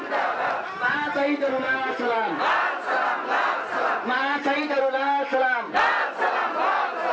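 A crowd of marching protesters shouting political slogans together, loud throughout. The sound cuts out for a moment just after the start, then the shouting resumes.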